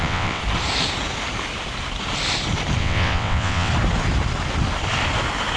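Wind buffeting the microphone of a skier's action camera during a downhill run, a steady low rumble, with short swells of higher hiss from the skis on the snow about a second in and again midway.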